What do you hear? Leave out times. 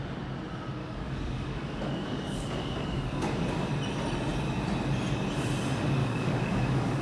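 Bombardier R142 subway train pulling into the station on the express track.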